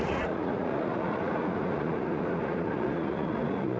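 A heavy truck's engine running steadily, as a steady noisy rumble.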